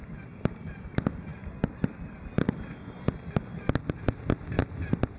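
Aerial firework shells bursting in a finale barrage: a rapid, irregular string of sharp bangs, about four or five a second, over a continuous low rumble.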